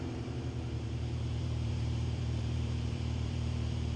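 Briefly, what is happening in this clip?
Single piston engine and propeller of a Van's RV homebuilt light aircraft running steadily through takeoff and climb-out, heard from inside the cockpit.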